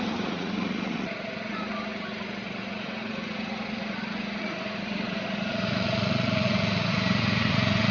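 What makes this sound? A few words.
ride car engine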